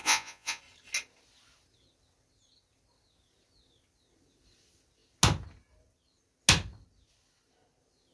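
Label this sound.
fruit impact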